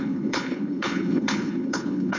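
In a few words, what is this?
hammer and anvil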